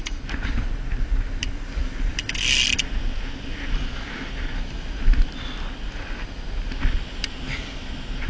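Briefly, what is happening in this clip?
Penn Senator 12/0 fishing reel clicking and ticking under load as a hooked shark pulls on the line.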